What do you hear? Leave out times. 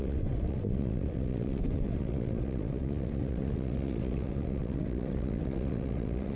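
Wind rumbling on the microphone over small shore-break waves washing up the sand.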